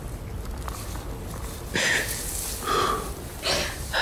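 A person's breathy gasps, three short ones in the second half, the first the loudest.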